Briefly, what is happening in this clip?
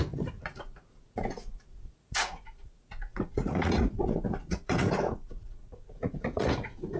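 Rummaging through stored parts.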